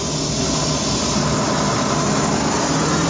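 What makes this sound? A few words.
gas torch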